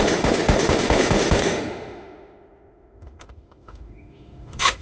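Kalashnikov USA Komrad 12 semi-automatic 12-gauge shotgun with a muzzle brake, fired rapidly: about seven shots at roughly four a second, stopping about one and a half seconds in, the echo dying away. Faint clicks follow as the magazine comes out, then a few sharp knocks near the end.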